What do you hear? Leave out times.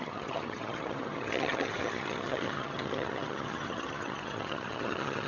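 Fast-flowing, flood-swollen river rushing steadily, with wind buffeting the microphone.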